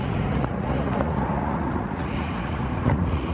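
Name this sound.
outdoor ambience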